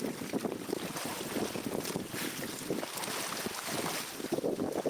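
Wind buffeting the microphone over the rush and splash of water along the hulls of a Hobie Tandem Island sailing trimaran moving under sail through a moderate chop, with the hiss growing stronger through the middle.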